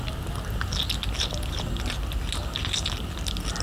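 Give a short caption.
A calico cat eating raw fish close to the microphone: chewing and biting, heard as many small, irregular clicks.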